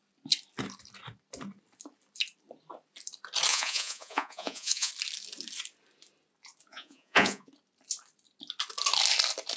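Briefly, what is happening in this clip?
Close-up eating sounds: a person bites and chews crisp food with sharp crunches and wet mouth noises.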